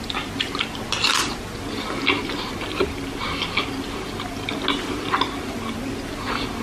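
A person chewing a mouthful of rice, onions and chili pepper with lips closed: soft clicks and smacks scattered through, with a louder one about a second in.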